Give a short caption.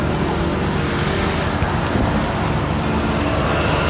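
Steady low rumble of street traffic and background noise.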